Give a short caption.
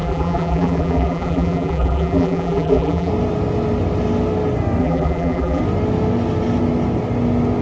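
Diesel engine and hydraulics of a JCB telescopic wheel loader working a silage clamp with a grab: a steady engine drone with a held whine on top.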